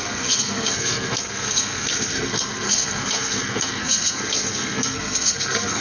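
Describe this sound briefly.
Small vertical form-fill-seal granule packing machine with a volumetric cup filler, running. A steady mechanical hum under rapid, uneven clicking and clacking from its moving parts as it forms, fills, seals and cuts sachets.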